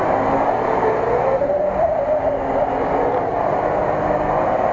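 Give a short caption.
Off-road 4x4 engines running and revving as the vehicles drive through mud.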